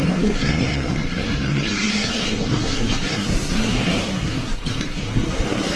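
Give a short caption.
Motocross dirt bike engines revving hard, their pitch climbing and falling again and again as the riders accelerate and shift.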